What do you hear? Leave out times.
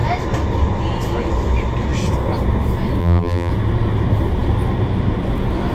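Manchester Metrolink Bombardier M5000 tram running steadily along the line, its wheels and traction motors making a continuous low rumble heard from inside the driver's cab, with faint indistinct voices.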